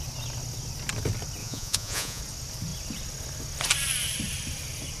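Steady high-pitched chorus of insects, with a low background rumble. A few sharp clicks and light knocks break in, the loudest about four seconds in.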